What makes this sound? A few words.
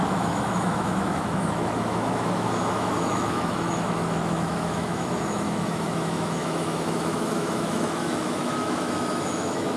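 truck engine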